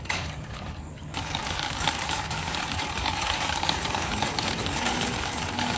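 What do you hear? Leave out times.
Metal shopping cart rolling across wet asphalt, its wheels and wire basket rattling steadily.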